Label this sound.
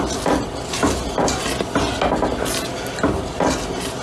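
spoon stirring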